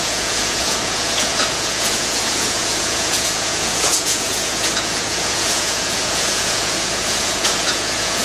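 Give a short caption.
Steel wire mesh welding machine running: a steady low hum under a high hiss.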